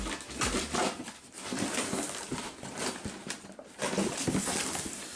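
Plastic wrapping and a cardboard box rustling and crinkling as the box is handled and opened, in irregular bursts.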